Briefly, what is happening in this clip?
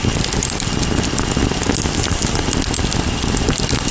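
Wood fire burning: logs crackling and popping irregularly over a steady low noise of the flames.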